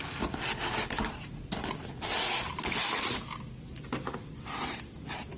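A cardboard box and its cardboard insert scraping and rustling as a small DVR is slid out of it by hand, loudest in the middle, with a couple of light knocks in the first two seconds.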